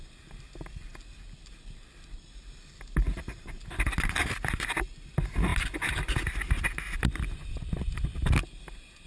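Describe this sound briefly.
Mountain bike rolling along a dirt forest singletrack, heard from a camera riding on the bike or rider.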